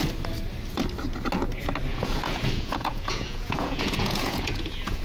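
Irregular light clicks and taps of a plastic pillar trim panel and seat-belt webbing being handled while the belt is threaded through the trim.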